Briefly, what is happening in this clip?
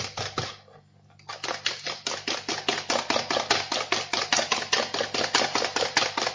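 Wire whisk beating a runny egg, sugar and oil mixture in a plastic bowl.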